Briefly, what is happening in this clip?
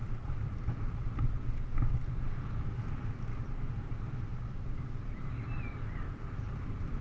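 Steady, fluttering rumble of wind and tyre noise on a bicycle's handlebar-mounted camera as it rolls along a paved path.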